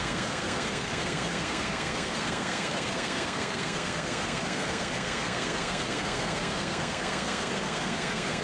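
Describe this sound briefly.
Huay Mae Khamin waterfall: the steady, even rush of falling water, with no change in level.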